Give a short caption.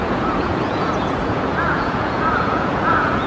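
Steady rush of moving water.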